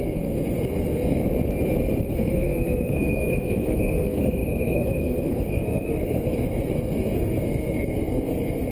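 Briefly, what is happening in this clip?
Paramotor engine and propeller running steadily in flight, mixed with heavy wind rush on the microphone.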